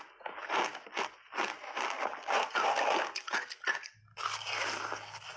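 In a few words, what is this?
ice eating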